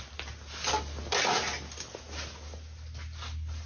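Handling noise as cut plastic zip ties are swept and scraped off a plywood board: a sharp clack at the start and rustling scrapes about a half and one seconds in, over a steady low hum.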